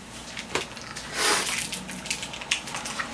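Wet mouth clicks and smacks as a hard candy is sucked, with a short rush of noise about a second in.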